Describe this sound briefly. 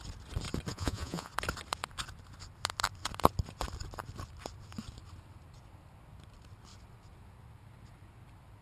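Handling noise on the tricopter's onboard camera as it is picked up from the grass and held.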